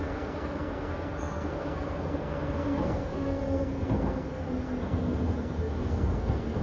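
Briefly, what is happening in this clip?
Moscow metro train braking as it pulls into a station: a whine that falls slowly in pitch over the low rumble of the wheels.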